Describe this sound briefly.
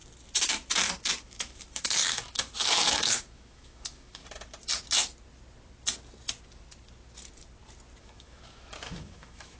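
Duct tape being pulled off the roll and pressed down along the edge of a foil-covered glass plate: a run of short crackles and clicks, with several longer ripping pulls of tape.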